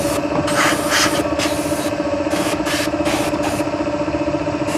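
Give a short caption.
Homemade air compressor running with a steady hum.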